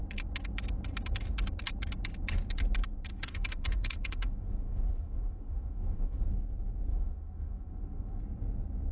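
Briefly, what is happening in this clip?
Steady low road and tyre rumble inside the cabin of a Mercedes-Benz EQC 400 electric SUV while driving, with no engine note.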